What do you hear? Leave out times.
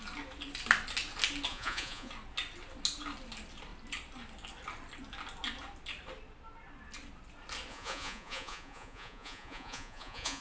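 Close-miked eating sounds of a person eating fufu and chicken in soup by hand: wet chewing and lip smacks, with many small sharp clicks.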